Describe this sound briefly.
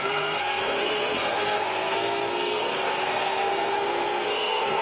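V8 Supercar's 5.0-litre V8 engine running hard, heard from inside the cockpit.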